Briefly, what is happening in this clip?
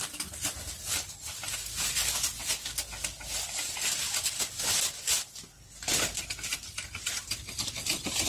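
Dry plant material rustling and crackling in irregular bursts as it is handled.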